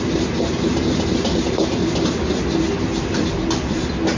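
Gas wok burner running with a steady rushing noise while fried rice is stir-fried and tossed in the wok, with a few sharp metal clinks of the ladle against the wok.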